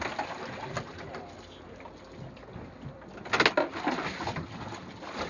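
A freshly landed cobia thrashing on a wet boat deck, its body and tail slapping the deck in sudden wet thumps, with the loudest run of slaps about three and a half seconds in.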